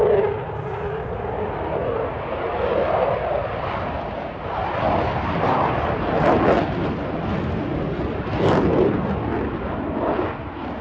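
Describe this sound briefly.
Eurofighter Typhoon's twin Eurojet EJ200 turbofans in afterburner as the jet flies its display.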